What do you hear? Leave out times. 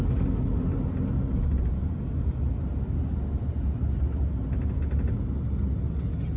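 Car noise: a steady engine hum with a hiss over it.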